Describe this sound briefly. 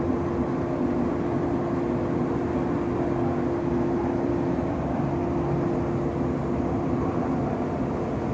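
JR 115-series electric train standing at a station platform, its onboard equipment giving a steady, continuous hum of two low tones.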